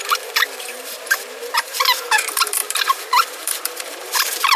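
Irregular short squeaks and light clicks from the painted metal parts of a vintage power hacksaw as they are handled and fitted together by hand, busier in the second half.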